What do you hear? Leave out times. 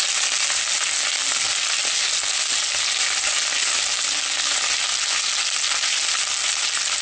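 Sliced red onions sizzling in hot olive oil in an enameled cast-iron Dutch oven, stirred now and then with a silicone spatula.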